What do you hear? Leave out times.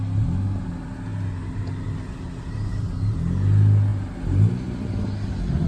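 A car engine nearby running and being revved, its pitch rising and falling again and again over a steady low rumble.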